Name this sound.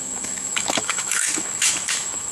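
pistol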